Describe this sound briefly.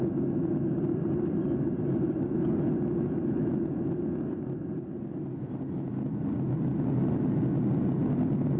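Steady in-cabin drone of a Boeing 737-800 in flight: its two CFM56-7 engines and the airflow past the fuselage, heard from a window seat.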